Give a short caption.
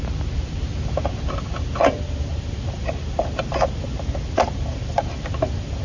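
Scattered light clicks, taps and scrapes of hands handling plastic engine-bay parts and hoses while a new oil filter is being fitted, over a steady low hum.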